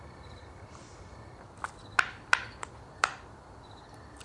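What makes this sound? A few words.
sound effects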